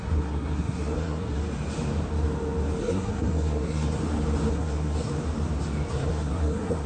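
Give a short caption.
Hamburg U-Bahn train running on an elevated steel viaduct, a steady low rumble with a humming tone over it.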